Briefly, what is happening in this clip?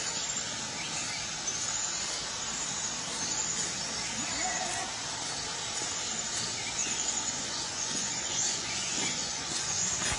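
Countryside ambience.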